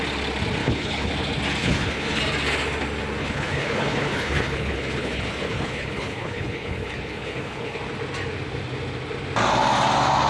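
Heavy container truck's diesel engine running under load close by as it pulls up a steep climb, a continuous rumble. About nine and a half seconds in, the sound cuts abruptly to a louder, steadier engine note.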